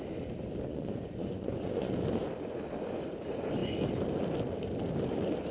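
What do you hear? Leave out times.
Mountain bike riding over a rough dirt and gravel track, heard from a helmet camera: an uneven rumble of the tyres on the loose surface and the bike rattling over bumps, with a few sharp clicks.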